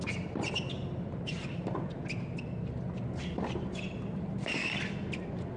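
Tennis rally on a hard court: a ball struck by the rackets every second or so, the hardest hit about four and a half seconds in, with short sneaker squeaks on the court surface in between.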